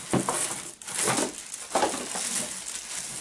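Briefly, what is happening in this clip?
Plastic packaging bags rustling and crinkling as they are handled.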